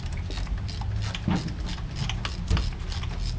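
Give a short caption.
Hand ratchet clicking as the intake manifold bolts are loosened.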